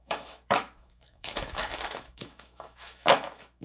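Tarot cards being handled and shuffled on a wooden table: a couple of quick card snaps, a denser burst of shuffling about one and a half seconds in, and a louder sharp tap a little past three seconds.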